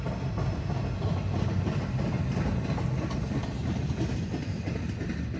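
Freight train cars rolling past on the rails: a steady, heavy rumble of wheels on track with faint scattered clicks.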